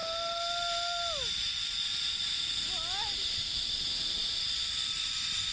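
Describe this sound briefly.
Zip line trolley running along the steel cable.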